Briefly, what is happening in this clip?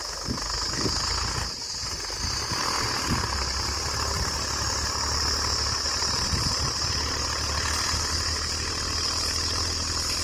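Distant tractor diesel engine running steadily under load as it pulls a cultivator through the field.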